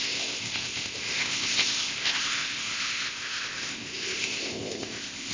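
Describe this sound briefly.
Ribeye steaks sizzling hard on hot grill grates over a charcoal fire while they are lifted and turned a quarter turn with a metal spatula.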